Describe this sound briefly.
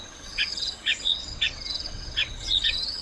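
Bush ambience: insects trilling steadily, with many short bird chirps throughout.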